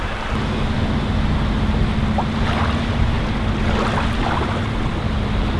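Small Baltic Sea waves washing onto a sandy shore, with wind rumbling on the microphone. A faint steady low hum sets in about half a second in.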